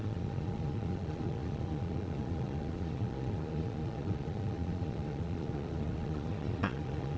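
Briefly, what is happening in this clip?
Boeing 777 cabin noise during the climb: the steady roar of the engines and rushing air, with a constant low hum and a steady higher tone, heard from a window seat.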